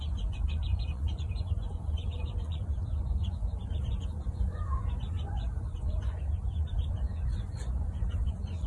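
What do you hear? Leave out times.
Small birds chirping and twittering in quick, high runs over a steady low rumble.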